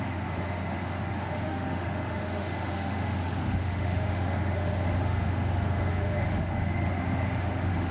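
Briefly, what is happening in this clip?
GE E42C electric locomotive pulling a passenger train out of the station and drawing past at low speed.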